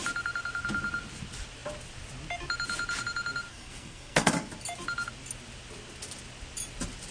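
Steel parts of a concrete block moulding machine knocking and clanking as they are handled and fitted, with one loud clank about halfway through. Over it, a fast, high pulsing beep comes in short trains about a second long, three times, then once more briefly.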